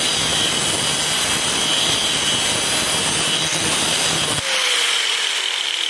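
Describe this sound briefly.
A 4½-inch angle grinder with a thin cutoff wheel slices steadily through steel angle iron, making a loud grinding whine with high ringing tones.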